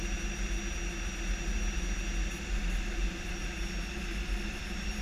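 Steady flight-deck noise of an Airbus A319 descending on final approach: a low rumble of airflow and engines, with a thin steady high whine over it.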